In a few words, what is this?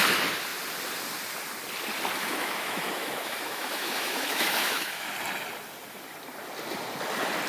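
ocean waves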